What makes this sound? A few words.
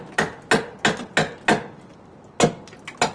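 hatchet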